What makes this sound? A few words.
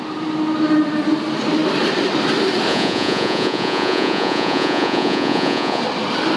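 freight train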